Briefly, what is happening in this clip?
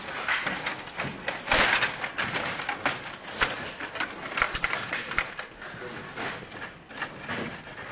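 Stiga Play Off table hockey game in fast play: quick, irregular plastic clicking and clattering as the control rods are pushed and twisted and the puck is hit against the figures and boards, with a few louder bursts of clatter.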